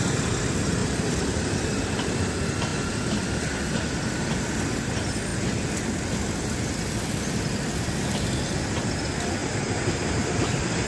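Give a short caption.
Express train's passenger coaches rolling past on the rails as the train runs in to arrive.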